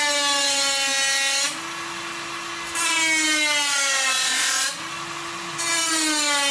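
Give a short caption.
Dremel rotary tool with a cutoff wheel cutting through a sheet-metal computer case panel.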